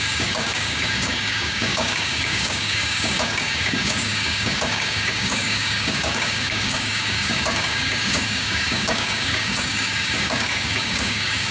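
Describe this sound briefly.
Eye-drop bottle filling and capping machine running.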